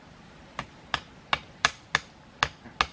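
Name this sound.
hammer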